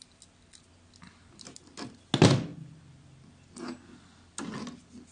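Workbench handling sounds: a loud thunk about two seconds in as metal side cutters are set down on the bench, then a few smaller knocks and rustles of tape and wires being worked around a door handle.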